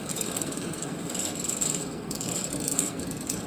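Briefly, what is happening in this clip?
1950s Weil submersible sump pump being cycled.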